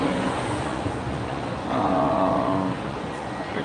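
Street traffic on a city street, a vehicle passing, with a steady held tone for about a second midway.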